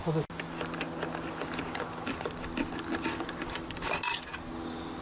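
Light metallic clinks and taps, with two louder clinks about four seconds in, over a steady low hum that starts about half a second in.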